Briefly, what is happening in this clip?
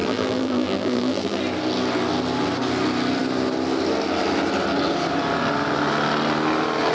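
Several Fiat 126p race cars' small two-cylinder engines revving hard together, their pitches rising and falling as the cars accelerate and lift off through the corners.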